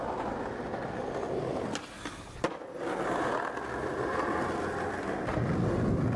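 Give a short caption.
Skateboard wheels rolling over rough pavement with a continuous gritty rumble, broken by about six sharp clacks of the board hitting the ground.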